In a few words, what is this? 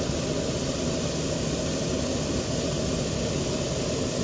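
balloon burner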